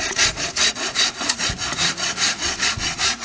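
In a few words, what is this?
hand saw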